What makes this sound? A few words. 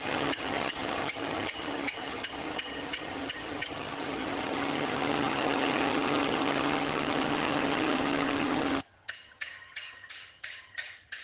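hammer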